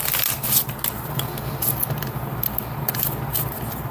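Soft plastic rustling and a few light clicks as a chrome trading card is slid into a thin, clear plastic sleeve, over a steady low room hum.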